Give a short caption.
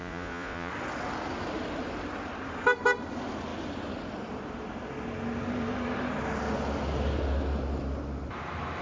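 A convoy of classic cars, among them a Lada and Trabants, driving past one after another, each one a rise and fall of engine and tyre noise. Horns toot along the way.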